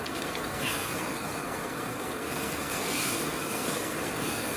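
Brass Svea 123 white-gas stove burning at a high flame with a steady rushing hiss.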